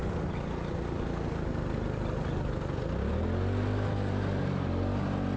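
Go-kart engine running as the kart is driven around the track. About three seconds in, the engine note climbs as the revs rise, then holds high.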